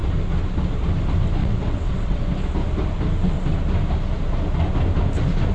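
Interior running noise of a Kawasaki–Nippon Sharyo C751B metro train moving out of the station: a steady low rumble with light wheel clicks on the rails. A single sharp click sounds about five seconds in.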